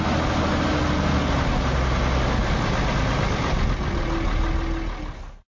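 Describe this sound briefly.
Ursus 1224 tractor's six-cylinder diesel engine running up close.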